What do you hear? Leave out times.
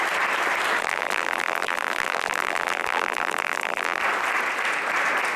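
Audience applauding steadily and at full strength, a sustained ovation after a reading.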